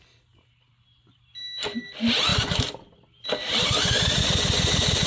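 Recoil starter on a Honda pressure washer's small engine pulled twice, the engine cranking over with a fast even pulse and a rising whine but not catching. The inline spark plug tester shows no spark, which the owner thinks may be a bad ignition coil.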